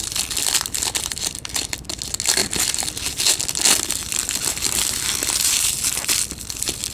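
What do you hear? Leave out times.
Foil trading-card pack wrappers crinkling and tearing as packs are ripped open by hand, with sharp crackles throughout.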